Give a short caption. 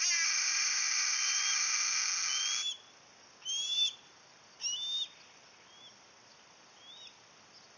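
Harris's hawks calling.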